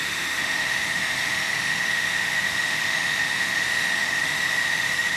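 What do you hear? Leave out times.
F-16 jet engine idling: a steady high whine over a rushing hiss.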